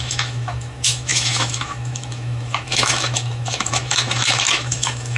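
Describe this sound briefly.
Scattered light clicks and taps of small craft pieces, painted wooden clothespins and tiny embellishments, being picked up and set down on a tabletop, over a faint low hum.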